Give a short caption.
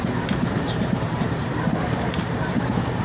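Hoofbeats of a horse cantering on a sand arena.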